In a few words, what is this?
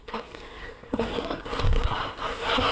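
plastic packaging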